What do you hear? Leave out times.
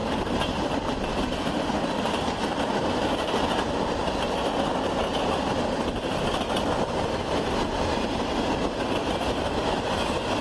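Freight train's tank cars and covered hopper cars rolling past: a steady, unbroken noise of steel wheels on rail, with the cars rattling.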